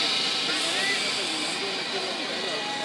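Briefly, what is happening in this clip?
A crowd of spectators shouting and cheering, many voices overlapping, slowly fading.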